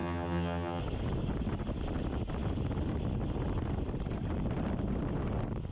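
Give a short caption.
Heavy wind buffeting on the microphone of a road bike descending at speed.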